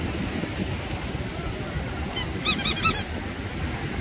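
Steady wash of small surf and beach-crowd murmur. A little past halfway, a quick run of about six short, high squeaky calls lasting about a second stands out as the loudest sound.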